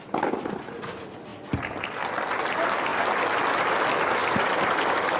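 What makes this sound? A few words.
tennis ball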